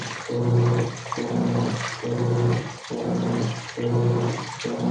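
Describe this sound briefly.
Top-loading washing machine agitating in its standard mode.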